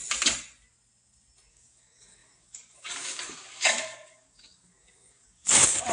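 A few short scraping and rustling sounds from a thin wire being worked into the steel frame of a combine header. The loudest comes near the end.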